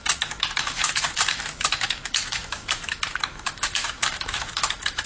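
Typing on a computer keyboard: a quick, uneven run of key clicks as a line of text is typed out.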